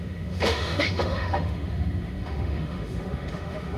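A man coughs about three times in quick succession, starting just over half a second in, over the steady low rumble of a tram running.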